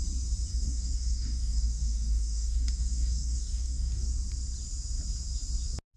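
Steady insect chorus, a high shrill chirring, over a low rumble; it breaks off suddenly a little after five and a half seconds in, and what follows is quieter.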